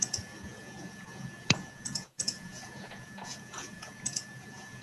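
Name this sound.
computer clicks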